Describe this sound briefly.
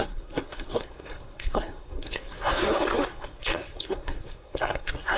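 The shell of a large raw soy-marinated prawn being cracked and peeled off by hand, close-miked: a dense run of wet crackles and snaps.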